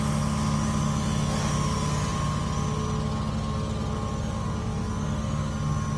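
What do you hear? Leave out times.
Steady mechanical hum with several constant tones. Over it, a small quadcopter's propeller whine wavers at times, with a few brief clicks.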